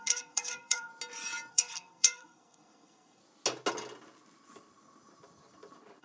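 A spoon clinks and scrapes against a skillet while cream sauce is emptied onto a plate, with a quick run of sharp, ringing clinks. About three and a half seconds in there is one heavier knock as the skillet is set down on the metal grill grate, followed by faint scraping.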